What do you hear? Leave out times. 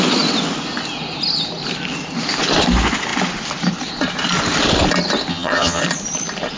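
Tui flying in to a feeder.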